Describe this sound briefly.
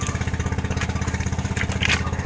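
A boat engine running steadily at idle, a fast, even chugging pulse, with a few short knocks over it.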